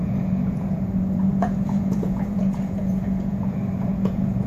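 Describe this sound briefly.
Alaskan Malamute gnawing a chew treat held between its paws.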